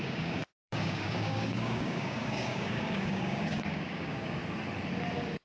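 Steady low background rumble that cuts out completely twice, briefly: once about half a second in and once near the end.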